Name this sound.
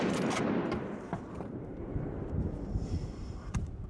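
rifle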